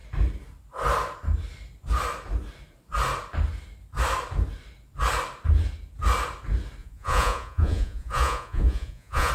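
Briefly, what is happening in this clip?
A woman breathing hard in a steady rhythm through a fast exercise, over a quick even run of soft thuds as her trainers land alternately on an exercise mat on a wooden floor.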